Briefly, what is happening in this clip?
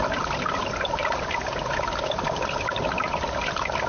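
River water running with a steady trickling, babbling sound.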